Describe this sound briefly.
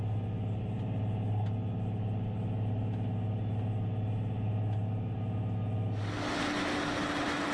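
A Fendt tractor's six-cylinder diesel engine runs steadily under load while pulling a plough.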